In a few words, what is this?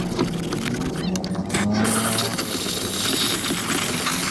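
hiss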